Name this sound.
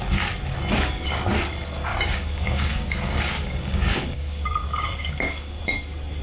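food mixing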